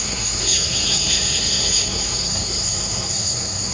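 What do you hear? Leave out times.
Chorus of forest insects: a continuous high-pitched drone in two steady tones. A few sharp clicks and a brief rustle sound over it.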